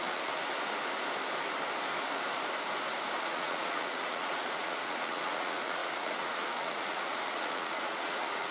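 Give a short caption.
Steady rush of flowing stream water, even and unchanging throughout.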